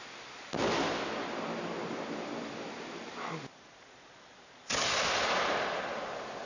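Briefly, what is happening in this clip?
Homemade aerial firework shells going off.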